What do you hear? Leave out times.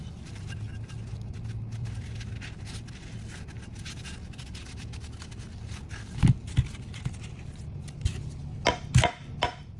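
A shop towel rubbing and wiping over a metal gearbox case half, with a few sharp knocks as the case halves are handled and set down on a wooden bench.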